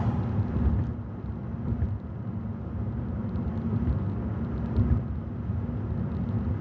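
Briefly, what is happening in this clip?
Road noise inside a moving car at highway speed.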